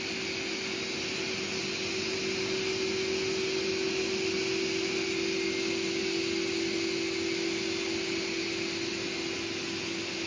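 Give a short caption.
Several Samsung POWERbot R9350 robot vacuums running on carpet.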